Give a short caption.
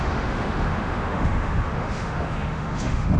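Outdoor street ambience at a town intersection.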